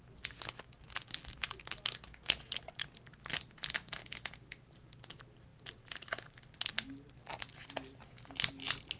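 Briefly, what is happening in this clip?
Metallic foil wrapper of a Pokémon card booster pack crinkling and tearing as it is pulled open by hand, with irregular sharp crackles throughout.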